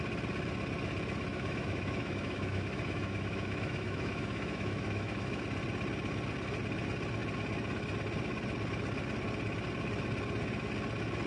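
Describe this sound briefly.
A large engine running steadily at an even speed, a continuous mechanical drone with several held tones.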